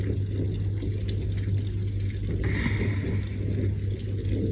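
Low rumble of distant thunder rolling over a steady low hum, with a brief higher-pitched sound a little past halfway.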